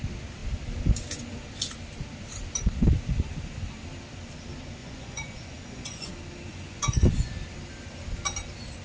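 Metal spoon clinking against a porcelain bowl while eating, in a string of sharp irregular taps, with a few dull low thuds mixed in.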